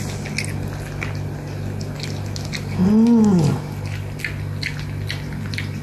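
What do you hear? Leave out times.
A cat chewing and biting pieces of raw fish, with many small wet clicks and smacks.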